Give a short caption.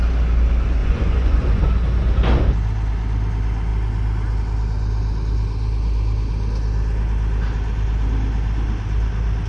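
Mobile crane's diesel engine running steadily with a low drone while hoisting a precast concrete box segment.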